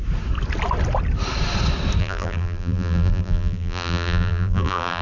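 Small waves lapping against shoreline rocks, swelling up about every two seconds, with a steady low wind rumble on the microphone.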